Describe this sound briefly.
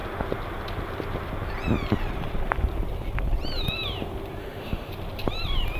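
Newborn kittens mewing.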